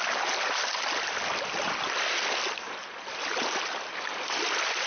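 Shallow lake water sloshing and splashing, the hiss swelling in surges about every second and a half.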